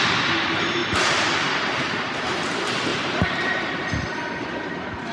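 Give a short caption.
Ball hockey play: sticks and the plastic ball striking.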